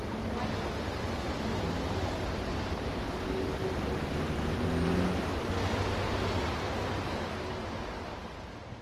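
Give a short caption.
City street traffic at a junction: a steady wash of cars and other vehicles driving past.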